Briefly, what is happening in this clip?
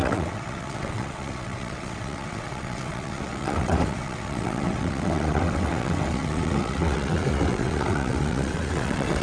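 Mack LEU garbage truck with a Leach rear-loader body: the cart tipper bangs as it dumps recycling carts, over the diesel engine running.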